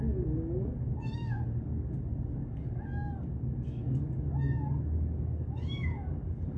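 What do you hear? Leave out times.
Newborn kitten mewing.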